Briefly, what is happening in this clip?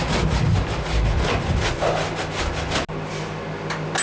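Frozen homemade mozzarella grated on a metal box grater.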